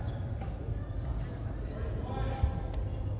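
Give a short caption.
Voices talking and calling in a large sports hall, with sharp clicks of badminton rackets hitting shuttlecocks and shoes knocking on the court throughout.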